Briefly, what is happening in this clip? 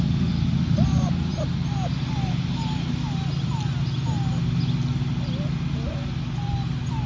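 Six-week-old Doberman puppies whining and yipping while they play-wrestle: a string of about twenty short, high squeals, each bending up or down in pitch, over a steady low hum.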